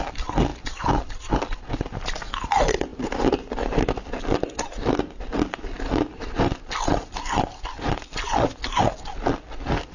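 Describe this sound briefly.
Ice being bitten and chewed close to a lapel microphone.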